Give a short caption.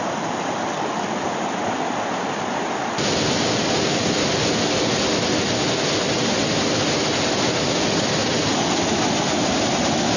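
Waterfall crashing into a pool: a dense, steady rush of water.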